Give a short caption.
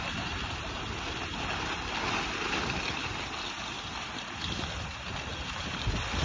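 Wind buffeting the microphone over a steady rushing hiss, as from moving quickly over snow.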